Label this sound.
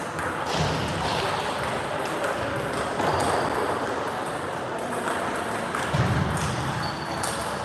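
table tennis ball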